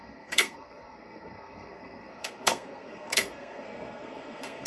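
Sharp relay clicks, four of them at uneven intervals, each with a faint lead click just before it, as the DX World e1200 HF amplifier is keyed in and out of transmit. A faint steady hiss lies under them.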